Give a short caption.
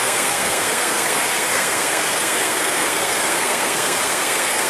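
The Burnt River running high and fast in spring flow: a steady rush of whitewater over rocks.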